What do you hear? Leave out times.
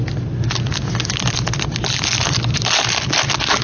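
Foil wrapper of an Upper Deck MVP hockey card pack being torn open and crinkled by gloved hands.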